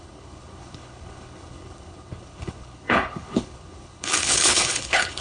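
Tea packaging being handled: two sharp knocks as something is set down, then about a second of packaging crinkling, with another knock near the end.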